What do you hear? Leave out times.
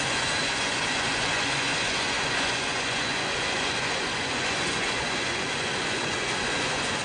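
Herzog ballast hopper cars of a freight train rolling past: a steady, loud rumble and clatter of steel wheels on rail, with several high squealing tones held throughout.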